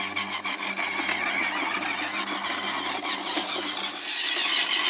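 A small electric motor, as in a remote-control buggy's drive, whirs steadily over a hiss, with a few clicks, and stops about four seconds in.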